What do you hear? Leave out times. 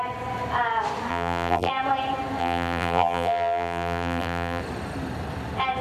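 A girl's voice speaking into a microphone, her words unclear, over a steady low background rumble.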